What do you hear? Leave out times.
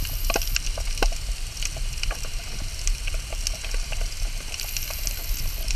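Underwater ambience over a rocky seabed: a steady, irregular crackle of many small clicks over a low rumble.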